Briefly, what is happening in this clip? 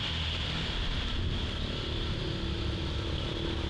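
Outdoor background noise.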